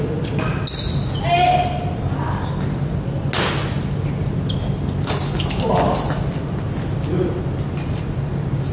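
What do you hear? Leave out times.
Badminton rally.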